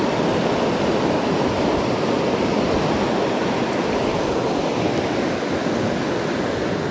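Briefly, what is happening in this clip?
Fast river water rushing steadily over a rocky bed and a small cascade, an even, unbroken roar of flowing water.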